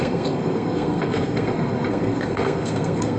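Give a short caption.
Scattered light clicks and clinks of fingers and fingernails against a ceramic plate while eating rice and fried fish by hand, over a steady low hum.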